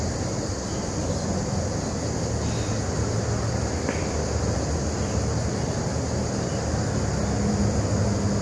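Steady background noise: a constant high hiss with a low, even hum beneath it.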